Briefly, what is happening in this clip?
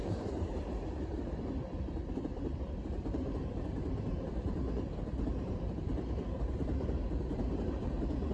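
Freight train cars rolling past at close range: a steady rumble with the clatter of steel wheels on the rails.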